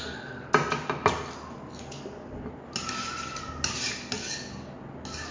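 Wooden chopsticks clicking against a metal frying pan and stirring through saucy noodles: two sharp knocks about a second in, then a longer spell of stirring and scraping in the pan.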